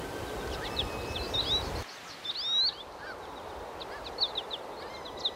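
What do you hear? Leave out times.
Several small birds singing and calling: quick chirps and short rapid trills, repeated throughout, over a faint steady outdoor hiss.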